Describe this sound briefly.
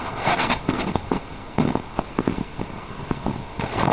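Thin wire ear pick scraping inside the ear canal, heard through a microphone held right at the ear. A run of soft scratches and crackles.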